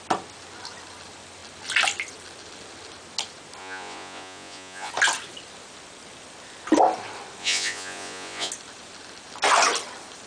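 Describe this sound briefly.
Bengal cat pawing at shallow water in a bathtub: a series of short, separate splashes and drips at irregular intervals, a few of them louder than the rest.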